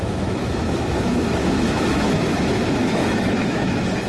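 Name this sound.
train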